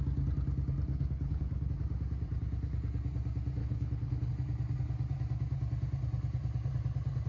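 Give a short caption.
Suzuki SV650's 645 cc V-twin engine running steadily at idle.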